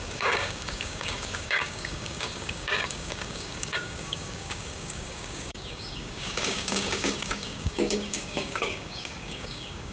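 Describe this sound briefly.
Wontons deep-frying in hot oil: a steady sizzle of bubbling oil.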